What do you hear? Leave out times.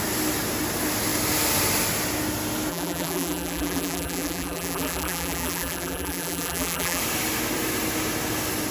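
Mathieu Azura compact street sweeper running while standing still: a steady mechanical drone with a constant low hum and a faint high whine.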